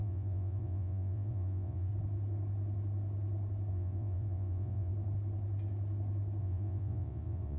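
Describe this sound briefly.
Maytag Heritage top-load washing machine spinning its load: a steady low motor hum with an even whir above it.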